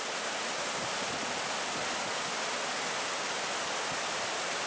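River floodwater pouring over a small check dam (bandhara), a loud, steady rush of water.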